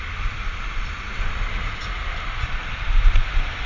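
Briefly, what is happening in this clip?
Wind buffeting the microphone of a camera riding on a moving vehicle, a steady low rumble over a road hiss, with a few sharp knocks from bumps.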